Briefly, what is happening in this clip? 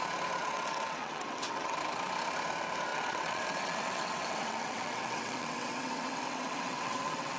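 The Detroit Diesel Series 50 diesel engine of a 1996 Nova RTS transit bus idling steadily, with a constant whine over the engine drone.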